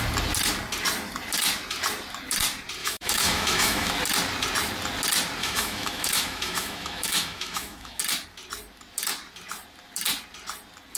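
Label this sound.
machine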